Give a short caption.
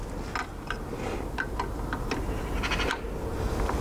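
Combination spanner tightening a bolt on the engine: a string of light metallic clicks at irregular spacing as the spanner is turned and refitted on the bolt, over a steady low rumble.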